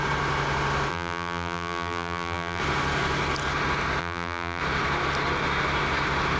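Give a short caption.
A large engine running steadily, an even hum with a constant whine above it that does not change in pitch.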